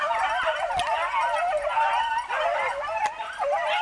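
A pack of rabbit hounds baying on a rabbit's trail: many overlapping, wavering howls running together without a break, the sign that the dogs are running a rabbit through the brush.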